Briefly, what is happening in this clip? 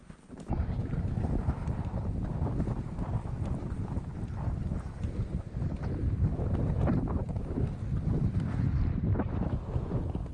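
Wind blowing across the microphone of an action camera.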